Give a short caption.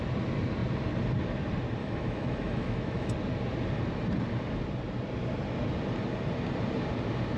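Steady low road and engine noise of a car driving, heard from inside the cabin.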